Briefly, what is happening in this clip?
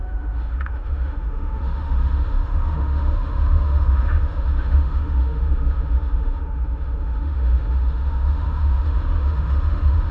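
Wind rushing and buffeting over the microphone of a camera mounted on a hang glider's wing in flight: a loud, steady, heavy low rumble with a faint steady whistle above it.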